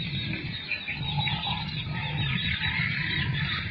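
Dense outdoor chorus of many small chirping animal calls, short high chirps overlapping without a break, over a low steady hum.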